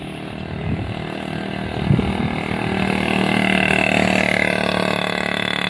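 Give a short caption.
A motor vehicle passing on the road.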